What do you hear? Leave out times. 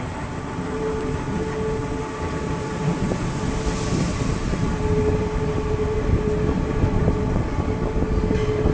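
Renfe Series 442 electric multiple unit running on the metre-gauge mountain line: a steady rumble of wheels on rail with scattered clicks, and a higher tone that comes and goes.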